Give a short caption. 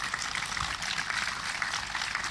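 An audience applauding: many hands clapping in a steady, even patter.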